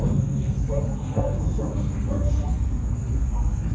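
Crickets chirping: a steady, high, pulsing trill, with short lower notes repeating about twice a second beneath it.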